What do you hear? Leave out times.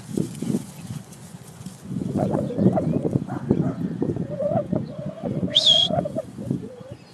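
Dogs fetching a thrown rock on grass: irregular bursts of low noise.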